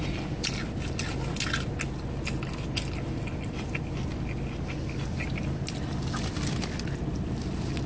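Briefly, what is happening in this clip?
Close-up eating sounds of a loaded sub sandwich: bites with crunching, and chewing, over a steady low hum.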